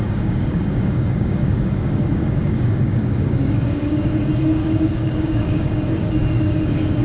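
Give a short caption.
Boeing 777-300 cabin noise while taxiing: a steady low rumble of the engines and airframe.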